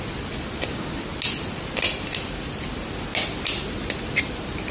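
Small sharp clicks of steel tweezers picking at and lifting the spring contact pins of a keypad phone's SIM card slot, about seven ticks at uneven intervals.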